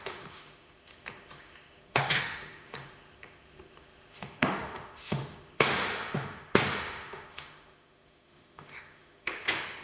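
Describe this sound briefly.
A hammer striking a steel pull bar and Parky wood floorboards: irregular sharp knocks, single and in quick runs of two or three, some ringing briefly.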